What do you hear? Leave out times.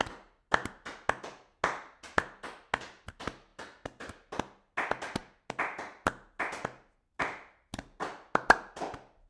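Hand clapping.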